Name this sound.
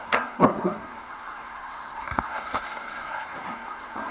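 vacuum machine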